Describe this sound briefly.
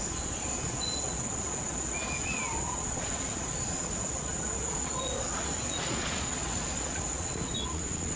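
Steady high-pitched drone of forest insects, with a few faint short chirps scattered through.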